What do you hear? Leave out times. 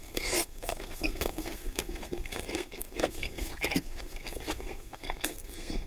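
Close-miked chewing of a chicken Caesar wrap, with many small crisp crunches from the croutons inside it.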